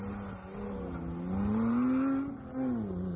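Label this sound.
buggy engine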